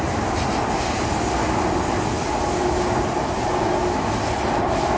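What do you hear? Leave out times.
Kawasaki Heavy Industries C151 metro train running in the tunnel, heard from inside the car: a steady whine from the traction motors that sags slightly in pitch and climbs back, over the continuous rumble of the wheels on the track.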